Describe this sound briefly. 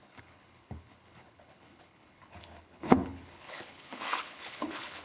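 Hands handling the plastic and plywood parts of a homemade cyclone dust collector.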